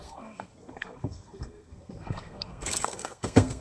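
Hooked rockfish splashing at the surface and being lifted aboard a fishing boat, with scattered knocks and a loud thump near the end as it comes over the rail.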